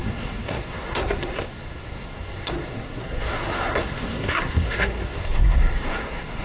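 Scattered light clicks, taps and rustles with low rumbling bumps close to the microphone, and a louder bump about five and a half seconds in: handling noise as the camera is moved about against fabric.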